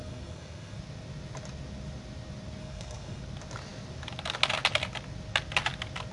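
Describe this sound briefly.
Typing on a computer keyboard.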